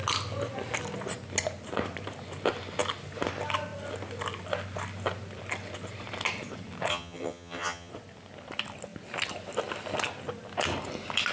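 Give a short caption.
A person eating close to the microphone.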